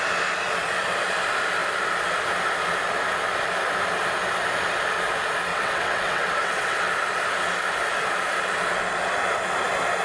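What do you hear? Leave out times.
Bernzomatic TS4000 trigger-start torch burning with a steady hiss while heating a copper pipe joint for soldering.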